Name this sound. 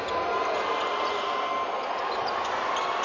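basketball bounce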